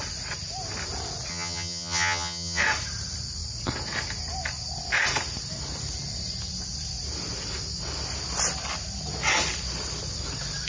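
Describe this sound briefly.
Steady high-pitched drone of insects in a tropical oil palm plantation.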